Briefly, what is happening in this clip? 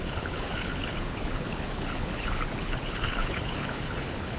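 Kayak paddling: the paddle blade dipping into the lake.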